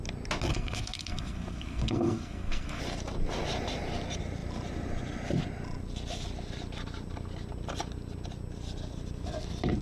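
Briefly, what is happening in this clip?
A cardboard trading-card box handled with rubber-gloved hands: scattered scratching, tearing and rustling of card stock.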